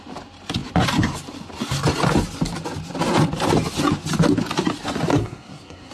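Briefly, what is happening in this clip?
Cardboard packaging being handled.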